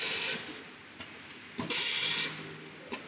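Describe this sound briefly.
Automatic triangle nylon tea bag packing machine running through its cycle.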